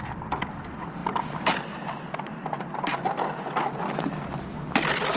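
Thin ice cracking and crunching as a stand-up paddleboard and its paddle break through it: a string of irregular sharp cracks and scrapes, with a longer, denser burst of crackling about four and a half seconds in.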